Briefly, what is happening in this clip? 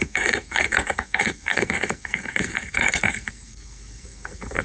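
Paintbrush mixing thick paint on a plastic palette.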